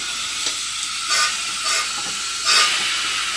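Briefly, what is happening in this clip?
Compressed air hissing through a Quik-Shot air inversion unit as a cured-in-place pipe liner is shot into the drain.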